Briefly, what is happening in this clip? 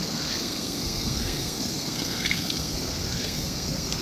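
Steady high-pitched insect chorus in a forest.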